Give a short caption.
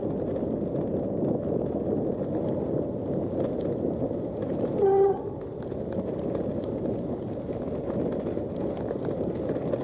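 Steady wind noise on a handlebar-mounted action camera's microphone, mixed with the tyre noise of a gravel bike rolling fast on asphalt.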